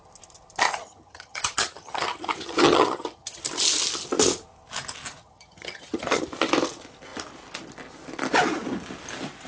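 A clear plastic tackle box of squid jigs being snapped shut and packed into a coated waterproof bag: irregular plastic clicks and knocks mixed with the rustle and crinkle of the bag's stiff fabric.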